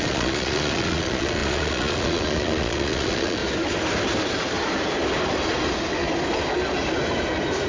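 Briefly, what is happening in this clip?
Freight train cars rolling past: steel wheels running steadily over the rails with a clickety-clack over the rail joints and a few faint, thin squealing tones.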